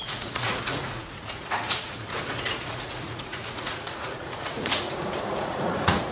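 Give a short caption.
Overhead garage door running open on its opener.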